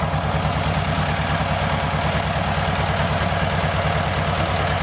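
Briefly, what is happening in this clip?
Tractor engine idling steadily with a regular low throb.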